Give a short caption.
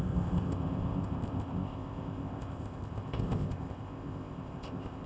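Steady road and engine noise inside a moving car's cabin.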